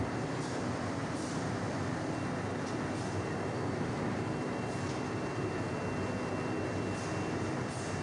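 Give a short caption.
Automatic 5-ply corrugated board pasting machine running steadily, a continuous loud mechanical din of rollers and conveyor belts.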